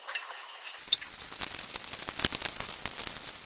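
Water from a kitchen faucet running over bok choy as it is rinsed by hand, a spattering hiss of water on the leaves.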